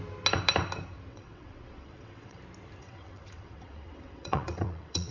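Metal wire whisk clinking against a glass mixing bowl while stirring thick flour-and-semolina batter: a quick run of strikes about half a second in, then another run near the end.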